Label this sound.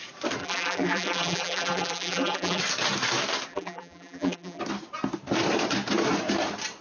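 plastic packaging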